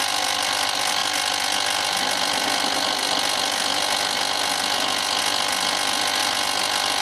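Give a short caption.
Emco Unimat SL mini lathe running steadily, its motor, belt drive and spindle turning a small steel bar against a hand-ground cutting tool.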